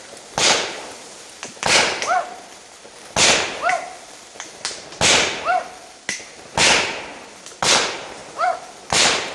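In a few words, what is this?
fireworks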